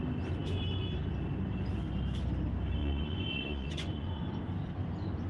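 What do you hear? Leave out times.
Steady low outdoor rumble. A few faint short high chirps and light ticks sit on top of it.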